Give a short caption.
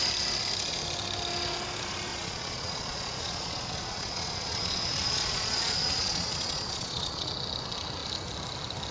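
Accurate 400 RC helicopter flying, its motor and rotor giving a steady high-pitched whine with several tones. It swells and fades in level as the helicopter moves about and grows fainter overall as it flies higher. The helicopter is running with an abnormal noise and vibration left from a crash.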